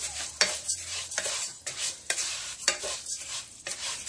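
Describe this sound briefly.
Wooden spoon stirring raw rice in hot oil in a pot, the grains scraping and rustling against the pan in repeated irregular strokes, with a sizzle as the rice toasts.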